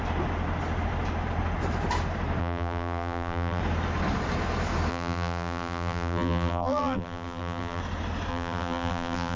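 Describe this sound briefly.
Diesel semi tractor running with a steady low drone as it slowly pulls a loaded lowboy trailer, with scattered clicks and knocks.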